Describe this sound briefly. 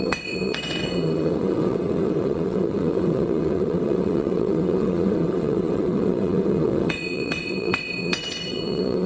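Blacksmith's hammer striking red-hot coil-spring steel on an anvil, drawing out a cold chisel point.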